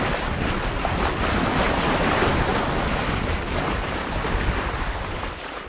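Water rushing and splashing along the hull of a sailboat under way, with wind buffeting the microphone; it fades out near the end.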